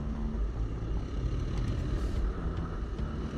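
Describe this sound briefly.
Off-road motorcycle engine running on a trail ride. The engine note shifts up and down over a heavy low rumble.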